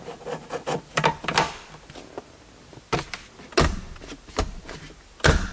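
Sharp clicks and knocks of hard plastic and metal as the file hanger rails are set back into a steel console vault, then the centre console lid shutting with heavier thumps about three and a half and about five seconds in.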